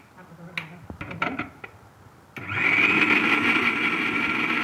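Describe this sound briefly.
Plastic clips on a mixer grinder jar's lid snap shut and the jar clatters onto its base.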